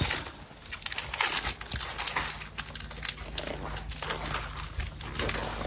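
Plastic bag and gear sacks crinkling and rustling faintly as camping gear is unpacked, in many small irregular crackles.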